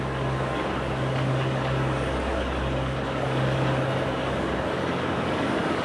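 Small yard tow tractor's engine running with a steady low hum that fades out about three and a half seconds in, under a loud steady wash of outdoor noise.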